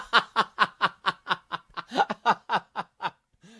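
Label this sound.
laughter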